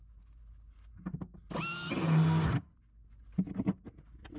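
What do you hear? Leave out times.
Handheld power drill boring holes through the car's sheet-steel boot floor to mount a fuel pump bracket.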